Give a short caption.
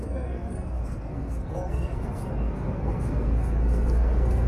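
Busy city street ambience: a steady traffic rumble from cars and buses, with the chatter of passing pedestrians.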